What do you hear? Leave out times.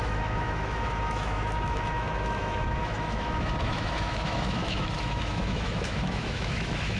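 New Holland T7.225 tractor's 6.7-litre six-cylinder diesel working under load, pulling a Lemken five-furrow reversible plough.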